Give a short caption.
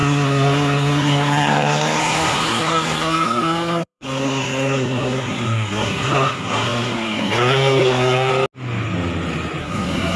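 A small four-wheel-drive off-roader's engine revving up and down again and again as it drives through a muddy stream. The sound breaks off abruptly a few times.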